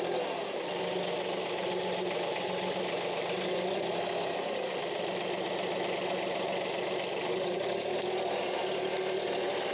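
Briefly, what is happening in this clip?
Branson 2515h compact tractor's three-cylinder diesel engine running under load, its pitch rising and falling as the front loader and tooth-bar bucket work a small tree's root ball out of the ground.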